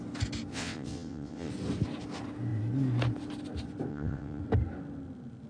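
Garbage truck running in the distance, heard from indoors as a steady hum that fades out near the end, with a few sharp knocks from the phone being handled.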